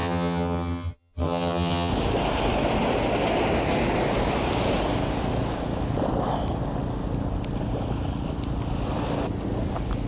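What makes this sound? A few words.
wind and surf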